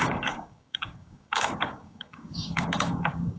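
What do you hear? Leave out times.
Irregular light clicks and knocks of galvanized pipe fittings being handled and threaded together by hand.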